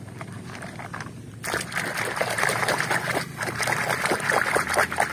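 Muddy water sloshing and splashing as a hand swishes and scrubs a small plastic toy under the surface to rinse it. The splashing starts about a second in and stays busy, with many small splats, to the end.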